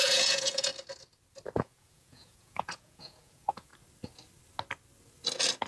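A loud clink and scrape with a short ring, about a second long, as the metal-lidded drink jar and utensils are handled. Then one knock and a few soft clicks and swallows while she drinks from the jar.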